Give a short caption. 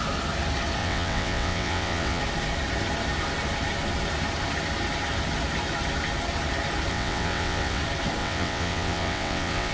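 Submersible drainage pump running steadily with an even motor hum and water rushing, emptying a flooded pit.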